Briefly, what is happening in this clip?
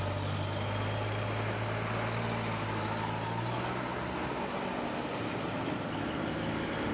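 Heavy decorated trucks (dekotora) with split-manifold exhaust driving off one after another. Their diesel engines rise in pitch in steps as they accelerate through the gears.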